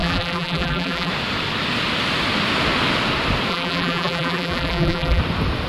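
Steady wash of sea surf with wind buffeting the microphone, the low gusts growing heavier near the end.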